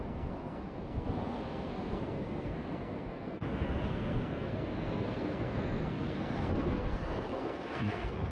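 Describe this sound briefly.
Waves breaking and surf washing up the beach, with wind rumbling on the microphone, as a steady rushing noise.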